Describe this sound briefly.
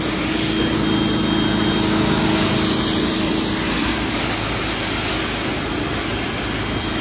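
Active 2.0 electric pressure washer spraying a high-pressure water jet from its wand onto pavement: a loud, steady hiss of spray with a low steady hum beneath.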